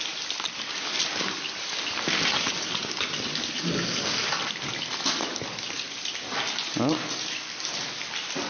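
Steady rain-like patter of dripping water, with many scattered sharp drips and clicks. Brief voice sounds come about three and a half and six and a half seconds in.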